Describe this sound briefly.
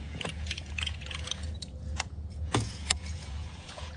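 Baitcasting rod and reel being cast and worked.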